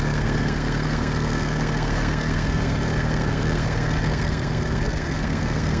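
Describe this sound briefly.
Engine of a small off-road vehicle running steadily while driving along a gravel road.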